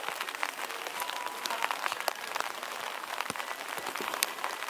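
Steady rain falling, with a dense patter of drops.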